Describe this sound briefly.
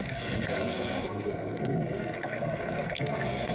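Scuba regulator breathing underwater.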